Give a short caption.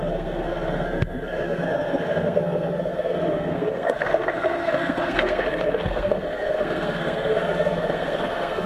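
Small outboard motor running under way, heard through an underwater camera: a steady engine and propeller drone with churning, bubbling water.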